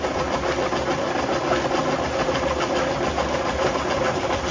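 Steady hum of the pump motor draining the paddy field, running evenly with one held tone.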